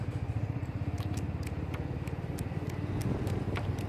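A steady low rumble of background noise, with scattered faint clicks and smacks from a soft boiled peanut being shelled and chewed.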